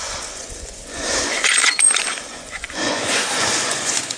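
Bolt-action rifle being handled: a quick cluster of sharp metallic clicks and clinks, the loudest a little under two seconds in, against a quiet outdoor background.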